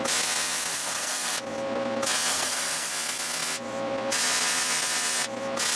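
Electric arc welding on steel plate: four short welding runs, each a steady crackling hiss lasting about a second, with brief pauses between them. It is filler weld being laid into a ground bevel groove between two butted steel plates of a leaf-spring perch pad, to get full penetration.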